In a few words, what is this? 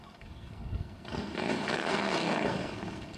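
vehicle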